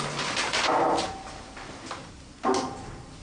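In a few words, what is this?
crying woman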